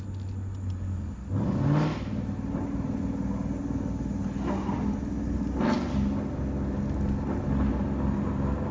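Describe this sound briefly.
2020 Ford Mustang GT's 5.0-litre V8 idling steadily through a straight-piped MBRP cat-back exhaust.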